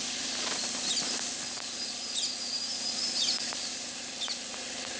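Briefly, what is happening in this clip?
Sliced onions frying in hot ghee and oil in a large aluminium biryani pot: a steady sizzle with scattered small pops and crackles as the onions are browned. Birds chirp now and then.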